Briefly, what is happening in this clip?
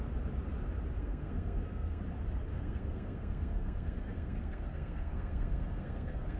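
Steady, loud rumble from the Manhattan Bridge deck overhead: a subway train crossing, mixed with road traffic.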